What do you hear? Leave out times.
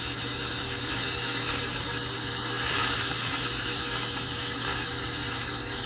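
AC TIG welding arc on aluminum exhaust tubing: a steady electrical buzzing hum with a hiss over it.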